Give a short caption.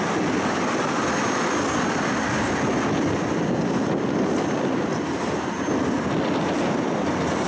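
Budapest tram 4, a Siemens Combino low-floor tram, running steadily, heard from inside: continuous rolling and running noise.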